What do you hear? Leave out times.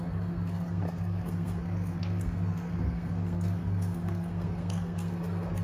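Macaques' fingers pressing and picking at soft mashed food on woven bamboo trays: small squelches and light scattered ticks, over a steady low hum.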